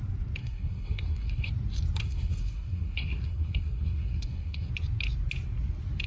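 Small paper-and-foil dielectric grease packet crinkling as gloved hands tear it open and squeeze it, a scatter of light crackles over a steady low hum.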